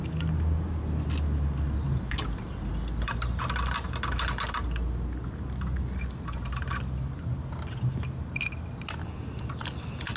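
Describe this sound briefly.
Die-cast metal model garbage truck being handled: scattered sharp clicks and small knocks as its posable lift arms, can arm and toy bins are moved by hand.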